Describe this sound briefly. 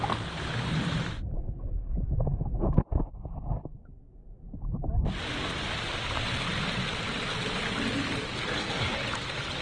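Small waterfall splashing into a shallow creek pool: a steady rush of falling water.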